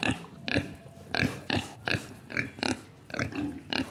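Pigs grunting: a run of short, sharp calls, about two a second.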